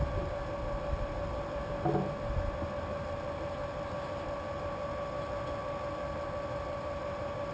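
Small electric wort pump running steadily with a constant whine, circulating hot wort through a plate chiller with its flow throttled down. A brief, louder sound breaks in about one and a half seconds in.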